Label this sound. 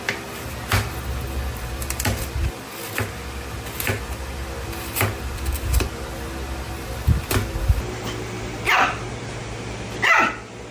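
dog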